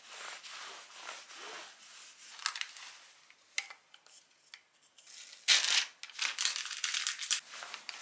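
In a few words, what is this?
vacuum cleaner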